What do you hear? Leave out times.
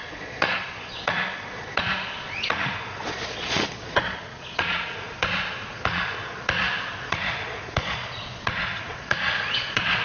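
An axe chopping short lengths of wood into pegs.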